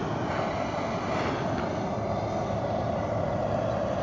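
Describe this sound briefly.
Handheld gas torch on a screw-on canister blowing a steady jet of flame into stacked split firewood to light a campfire: an even, unbroken hiss.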